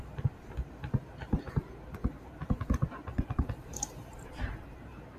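Stylus tip tapping and clicking on a tablet screen during handwriting: an irregular run of light clicks that stops about four seconds in.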